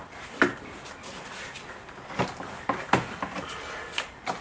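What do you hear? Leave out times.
A VW Golf Mk5's plastic front carrier panel is being pulled free. It gives a series of hard knocks and scrapes against the radiator and frame.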